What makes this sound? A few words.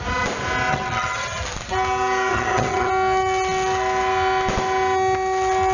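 horn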